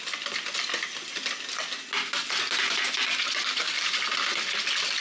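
Wire whisk beating eggs, milk and dill in a plastic bowl: rapid wet splashing and clicking of the whisk wires against the bowl, softer at first and faster and louder from about two seconds in.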